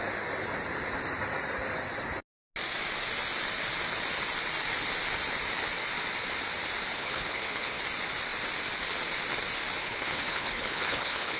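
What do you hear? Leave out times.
Heavy rain pouring down, with floodwater running through the street.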